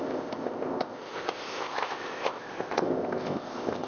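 Water rushing past the hull of a moving dive boat, with wind on the microphone. A low engine hum comes in about a second in and fades near three seconds, and short ticks come about twice a second.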